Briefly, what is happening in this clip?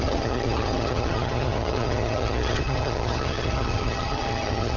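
Boeing 787-8 airliner's Rolls-Royce Trent 1000 turbofan engines running at low power as it taxis after landing: a steady whine with several held tones over a low rumble.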